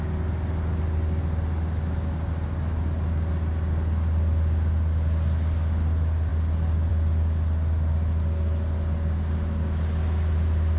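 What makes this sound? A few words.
vehicle engine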